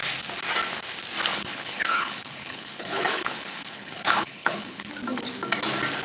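Wooden spatula stirring mutton karahi around a black wok in repeated scraping strokes over a steady sizzle of frying masala, with a few short squeaks as the spatula rubs the pan.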